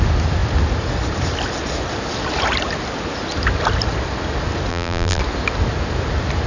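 Steady wash of moving river water, with a few faint light ticks over it.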